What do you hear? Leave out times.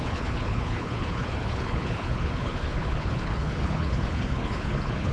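Steady outdoor background noise: a low rumble with a fainter hiss above it, and no distinct events.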